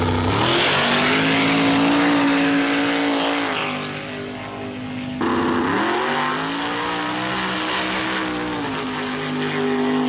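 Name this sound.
race car engine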